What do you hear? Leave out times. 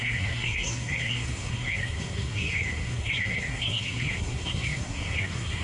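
Many small birds chirping and twittering steadily, over a low, even background hum.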